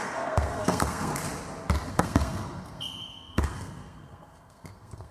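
A volleyball being bounced on a sports-hall floor by the server before a serve: a string of separate low thuds, about half a dozen. Noise from the hall dies away at the start. A referee's whistle sounds one long steady note from about halfway in, signalling the serve.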